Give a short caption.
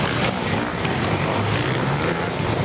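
Several motocross bikes' engines running and revving at once, the pitch rising and falling as the riders throttle on and off over the jumps.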